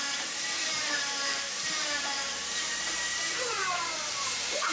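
Handheld electric angle grinder with a sanding disc sanding a wooden panel: a steady motor whine over the hiss of abrasive on wood, its pitch wavering and dipping as the disc is pressed into the surface.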